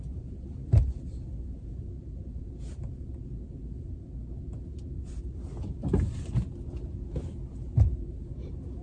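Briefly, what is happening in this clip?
Low steady hum inside a car cabin, with a few soft knocks and rustles of someone shifting in the driver's seat.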